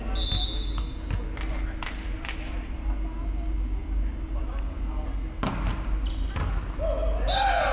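A volleyball bounced several times on a hardwood gym floor. Two sharper hits follow, about five and a half and six and a half seconds in, with voices rising near the end.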